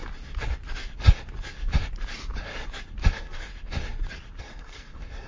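Footsteps at a steady walking pace, about one every two-thirds of a second, over faint hiss and handling noise.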